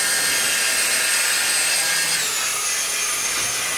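Small LED flying ball toy hovering, its tiny propellers giving a steady high-pitched whine that drops in pitch about halfway through and rises again near the end as its motor speed changes.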